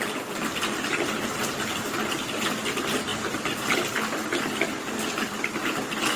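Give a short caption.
Steady rain: an even hiss with many separate drops ticking through it.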